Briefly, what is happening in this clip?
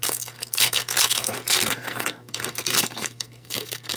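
Foil wrapper of a Pokémon TCG booster pack being torn open and peeled off the cards, crinkling in a run of irregular crackles.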